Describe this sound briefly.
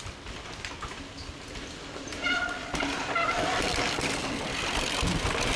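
Mountain bike riding a rough dirt forest singletrack: tyres rolling over dirt and roots, with the chain and frame rattling and knocking.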